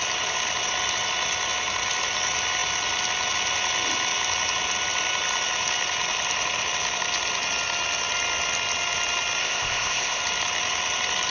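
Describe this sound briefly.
Ryobi cordless power tool's motor running continuously with a steady whine while a spray of water hisses over it, its exposed battery board under water during a water-resistance test.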